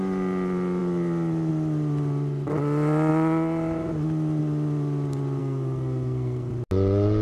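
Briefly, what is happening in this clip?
Kawasaki Ninja ZX-6R inline-four sport bike with an aftermarket exhaust, ridden in traffic.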